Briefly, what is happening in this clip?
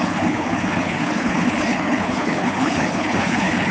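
Heavy diesel engines of a tow truck and a 1350-ton mobile crane running steadily under load as the truck tows the crane. The drone is loud and steady.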